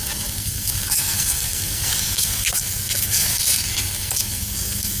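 Food sizzling in a titanium fry pan over a wood fire, with scattered sharp pops and crackles.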